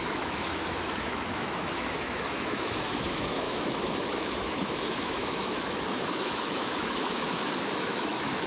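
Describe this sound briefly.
River riffle: fast water rushing and splashing over rocks, a steady, even rush throughout.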